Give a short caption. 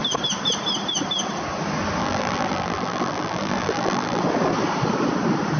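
Steady roadside traffic and vehicle noise.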